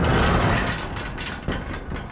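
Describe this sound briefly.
Corrugated metal roll-up door of a storage unit being pushed up on its track.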